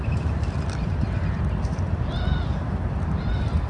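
Two faint, short bird calls, about two and a half and three and a half seconds in, over a steady low rumble.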